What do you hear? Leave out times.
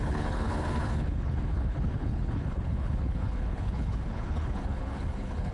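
Suzuki AX100's single-cylinder two-stroke engine running under way, with its buzzy two-stroke exhaust note.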